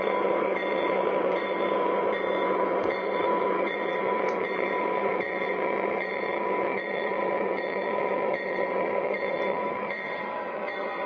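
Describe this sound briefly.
O gauge Conrail GP30 model diesel locomotive running along three-rail track, its onboard sound system playing a steady diesel engine sound over the rumble of its wheels on the rails.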